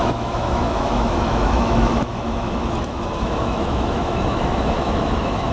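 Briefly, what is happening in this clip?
CAF Series 8500 electric multiple unit pulling out and running away along the track: a steady rumble of wheels on rail and traction motors that slowly fades as the train draws off.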